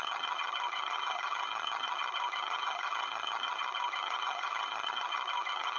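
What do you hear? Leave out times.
Small electric motor of a homemade toy tractor running steadily as it drives along, a continuous even whir with no change in speed.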